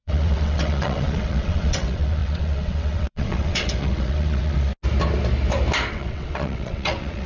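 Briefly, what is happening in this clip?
Scattered light metal clinks and taps as stainless steel gas-grill burner tubes are slid onto their gas fittings and dropped into place in the firebox, over a steady low rumble.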